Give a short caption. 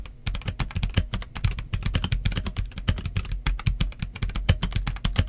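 Continuous fast typing on a Koorui MK082 mechanical keyboard with Jixian Brown switches and OEM-profile black and grey keycaps: a dense stream of keystroke clacks.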